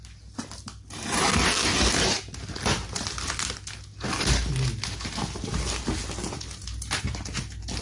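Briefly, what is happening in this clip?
Cardboard parcel being cut open: a utility knife slitting the plastic packing tape, tape tearing and cardboard flaps crinkling and scraping, in irregular bursts with short pauses.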